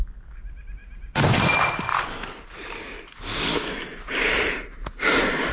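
A single sharp metallic clang with a short ringing tail about one and a half seconds in, followed by a few soft rustling noises.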